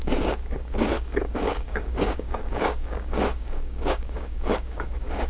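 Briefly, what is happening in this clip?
Close-up biting and crunching of Tim Tam chocolate-coated biscuits.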